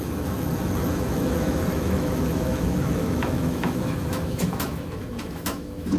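KONE lift car running down between floors, a steady low hum and rumble of travel. About five and a half seconds in, as it arrives at the floor, there is a brief louder knock, and a click follows near the end.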